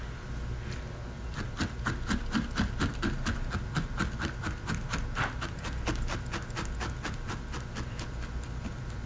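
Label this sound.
felting needle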